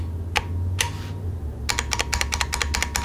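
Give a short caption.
Typing on a Drop Alt mechanical keyboard in stock form: quick runs of keystrokes broken by pauses and scattered single presses. Its stock plate-mount stabilizers rattle, with a ping on fast key releases, the sign that they need replacing.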